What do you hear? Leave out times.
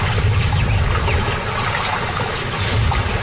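African buffalo herd at a waterhole, water splashing and trickling steadily at a low level as the animals wade in and drink.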